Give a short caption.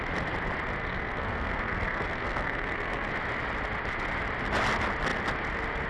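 Steady wind rush over the microphone of a Honda sportbike ridden at road speed, with the engine running underneath.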